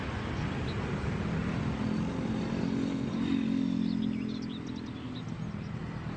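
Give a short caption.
Twin-engine jet airliner's engines running at close range by the runway: a loud, steady rush of jet noise.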